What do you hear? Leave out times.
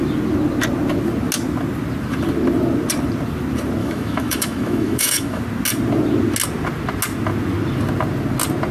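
Flex-head 3/8-inch ratchet with a Torx bit, its pawl clicking in short irregular runs of sharp clicks as it works a Torx screw.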